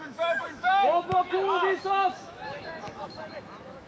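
Voices shouting calls during football play, several loud calls in the first two seconds or so, then fainter voices in the background.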